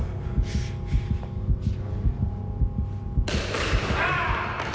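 Dramatic soundtrack: a low throbbing pulse like a heartbeat under a few held tones. About three and a half seconds in, the tones stop and a loud rush of noise comes in over the pulse.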